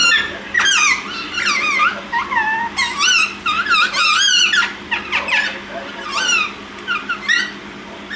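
Indian ringneck parakeets chattering to each other: a busy run of short chirps that rise and fall, thinning out about halfway through to scattered short calls.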